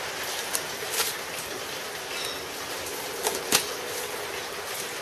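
Steady hiss of rain falling, with a few light clicks and taps from handling at the workbench.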